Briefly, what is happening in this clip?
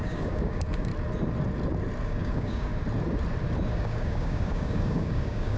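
Bicycle rolling along an asphalt trail: steady wind and tyre rumble.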